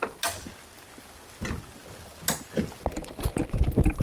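Sharp knocks and clicks from handling tools and blocks while setting the shed onto its footings: a few single knocks, then a quick, irregular run of small taps from about three seconds in.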